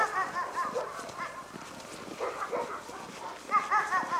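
German shepherd dog giving repeated short, high-pitched yelping whines. There is a quick run of them at the start, a few single ones after that, and another quick run about three-quarters of the way in.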